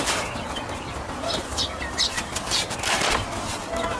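Hands scooping and brushing loose oak sawdust, a soft rustle with one louder swish about three seconds in. Faint bird chirps in the background.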